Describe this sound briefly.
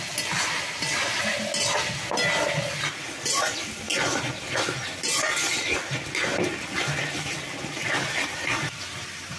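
Chopped tomatoes and masala sizzling in a wok over a wood fire, with a spatula scraping and knocking against the wok as the curry is stirred. The scrapes and clacks come irregularly throughout over a steady frying hiss.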